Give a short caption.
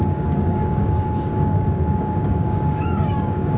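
Boeing 787 Dreamliner cabin noise during the climb after takeoff: the steady deep rush of the engines and airflow.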